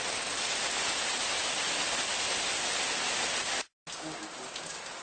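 Heavy rain and hail drumming on a corrugated plastic patio roof: a loud, dense, steady hiss, described as deafening. About three and a half seconds in it cuts abruptly to quieter rain falling on flooded ground.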